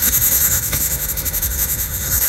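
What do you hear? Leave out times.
Mechanical pencil scratching faintly on lined notebook paper in quick back-and-forth strokes, in several spells with short pauses between.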